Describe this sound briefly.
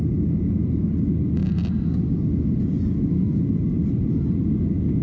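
Steady low roar of a jet airliner's cabin in flight, engine and airflow noise heard from a window seat.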